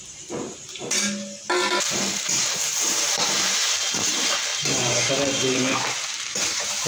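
Chow mein noodles sizzling in a hot metal kadai while a metal spatula stirs and tosses them, scraping and clicking against the pan. The frying starts suddenly and loudly about a second in and then runs on steadily.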